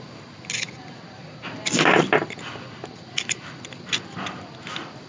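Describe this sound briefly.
Stainless steel flexible hose and a thin metal rod clinking and rattling as they are handled.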